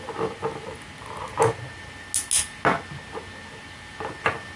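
K'nex plastic pieces clicking and snapping together as they are fitted by hand: a string of sharp clicks, the loudest cluster about two and a half seconds in.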